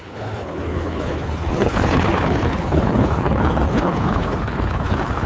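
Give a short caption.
Wind rushing over the microphone of a phone carried on a moving motorcycle, mixed with road and motorcycle noise.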